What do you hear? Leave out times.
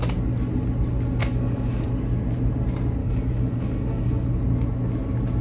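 Artificial flowers being handled.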